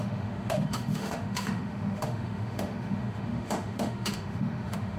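A metal masher knocks against the bottom of a steel pot while soft boiled carrots are roughly mashed. The knocks come at about two a second, unevenly spaced, each a short sharp clack.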